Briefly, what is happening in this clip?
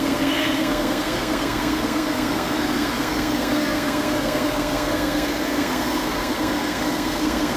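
UV floor-curing machine running steadily as it cures a fresh coat of finish on hardwood: an even hum from its cooling fans and lamp unit, with a few faint steady tones on top.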